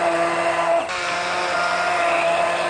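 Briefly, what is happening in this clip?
Handheld immersion blender motor whirring as it purées cubed mango in a glass jug.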